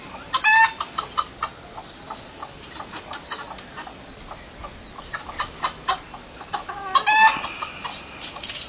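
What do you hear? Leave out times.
Backyard chickens clucking and calling.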